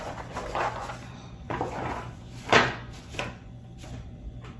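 An old cardboard bingo game box being handled, slid and set aside on a tabletop: a few brushing, rustling sounds and light knocks, the sharpest a little under three seconds in.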